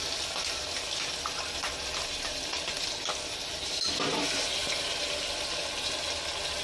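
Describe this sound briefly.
Onions and tomatoes sizzling steadily in hot oil in an aluminium pressure cooker, with a spoon scraping green chilli, garlic and coriander paste out of a steel bowl into the pot.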